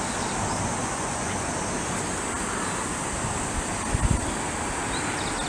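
Steady rural outdoor ambience with a continuous high-pitched insect trill, and a brief low thump about four seconds in.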